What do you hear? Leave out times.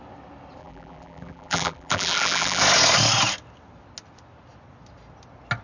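Cordless impact wrench with a 15 mm socket hammering loose the four bolts that hold the transmission mount to the cross member.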